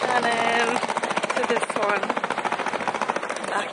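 Small hard wheels of a rolling suitcase clattering over paving slabs: a rapid, even rattle of many ticks a second, with faint voices over it.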